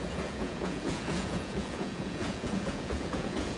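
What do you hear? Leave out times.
Tank cars of a long CN freight train rolling past close by, a steady rumble with wheels clacking over rail joints.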